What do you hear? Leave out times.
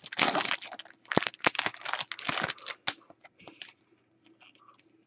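Paper and plastic rustling, crinkling and tearing as football trading cards are slid into a plastic sleeve, a pack is opened and the cards are handled.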